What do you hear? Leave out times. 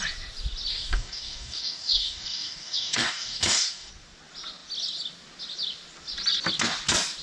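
Pneumatic brad nailer firing nails into pallet boards: a few single sharp shots.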